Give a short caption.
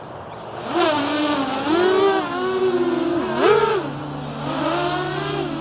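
Racing quadcopter motors and propellers whining in flight, the pitch rising and falling over and over with the throttle. Under it is a drone that the pilot cannot place; he asks whether a screw has not been tightened yet.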